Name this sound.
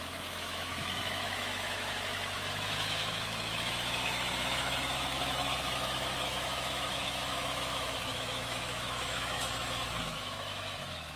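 tractor engine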